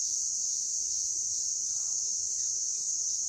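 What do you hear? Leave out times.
Steady high-pitched chorus of crickets, with a few faint bird calls here and there.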